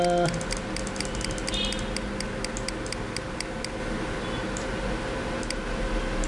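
Computer mouse clicking rapidly on a scroll arrow, about five clicks a second for about four seconds, then a few single clicks. A short hummed voice sound comes right at the start.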